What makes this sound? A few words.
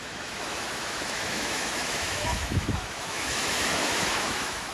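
waves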